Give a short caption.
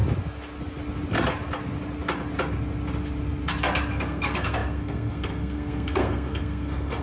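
Scattered clicks and scrapes of a screwdriver turning screws in the sheet-metal top panel of an AC condensing unit, over a steady low hum.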